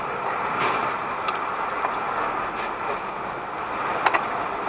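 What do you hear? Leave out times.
Steady road and tyre noise of a moving car, heard from inside the cabin through a dashcam microphone, with a few faint scattered clicks.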